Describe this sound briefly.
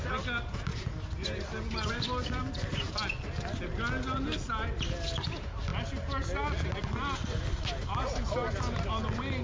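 A basketball bouncing repeatedly on an outdoor hard court during play, the bounces coming at irregular intervals, with players' voices calling out across the court.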